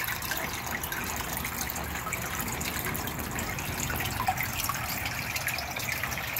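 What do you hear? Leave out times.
Water trickling and splashing steadily into a small garden fish pond.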